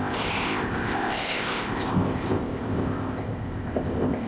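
CSX double-stack intermodal freight train's well cars rolling past at speed: a steady, loud noise of steel wheels on rail, with a brighter hiss twice in the first two seconds.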